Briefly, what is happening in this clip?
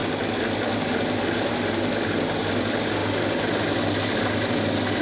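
Chikan embroidery sewing machine.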